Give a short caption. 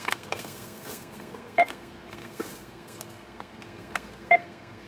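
Checkout barcode scanner beeping as a cashier scans items.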